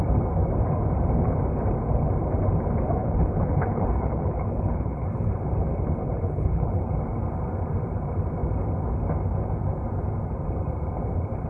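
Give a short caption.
Steady low rumble of a moving vehicle, engine and running noise.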